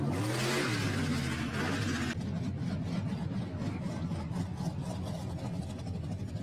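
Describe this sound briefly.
Mud truck engine revving hard, its pitch rising and falling with the throttle.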